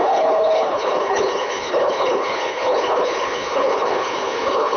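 Cheap battery-operated G scale toy steam train running past on its track, with a rushing chuff that swells and fades about once a second. A held tune ends about a second in.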